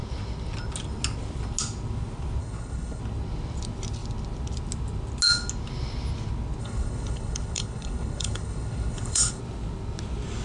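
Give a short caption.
Light metal clicks and clinks as rocker arms on their shaft are set by hand onto the intake side of an aluminium cylinder head.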